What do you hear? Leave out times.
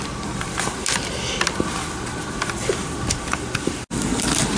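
Light clicks and taps of plastic cookie cutters and cut cookie dough being handled on parchment paper.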